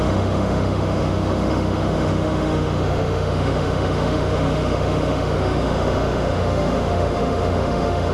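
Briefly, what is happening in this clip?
Mud Buddy surface-drive mud motor running steadily under load, pushing the boat at speed. A loud, even engine drone with a slow regular beating, over the rushing hiss of the prop's spray.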